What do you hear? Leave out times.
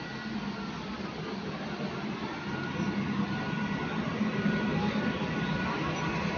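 ICF Medha electric multiple unit train approaching slowly along the platform track, its running rumble growing steadily louder as it draws alongside. A steady high-pitched tone runs through the sound.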